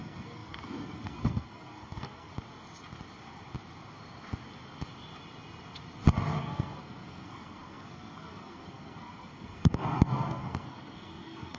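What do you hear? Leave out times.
Steady room noise in a hall, broken by scattered short clicks and knocks.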